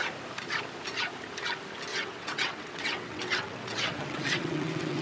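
Martabak frying in shallow oil on a wide flat iron pan: a steady sizzle with short sharp hisses about twice a second as a ladle splashes hot oil over it. A low hum comes up near the end.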